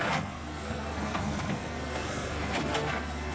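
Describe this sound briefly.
Komatsu PC200-8 hydraulic excavator's six-cylinder diesel engine running under hydraulic load as the boom and bucket work, with scattered sharp metal clanks and knocks from the loose steel track chain and bucket.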